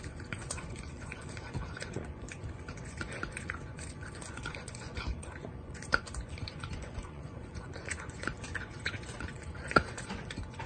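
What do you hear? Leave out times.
A mame shiba puppy eating dry kibble: faint, irregular crunching and chewing, with many small clicks as it works the pellets out of a slow-feeder bowl.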